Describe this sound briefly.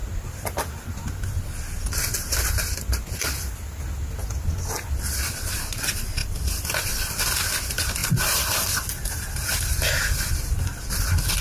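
Hand pruning shears snipping the stems of Dekopon mandarins: several sharp clicks, two of them much louder than the rest, among rustling of the leafy branches.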